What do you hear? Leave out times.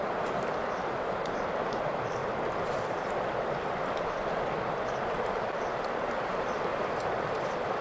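Steady rush of a fast river's flowing water, with a few faint small clicks or splashes scattered through it.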